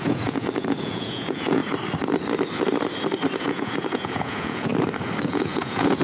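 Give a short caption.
Fireworks display: a dense, continuous barrage of shell bursts and crackling, with a series of high whistles that fall in pitch.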